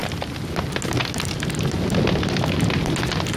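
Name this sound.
rain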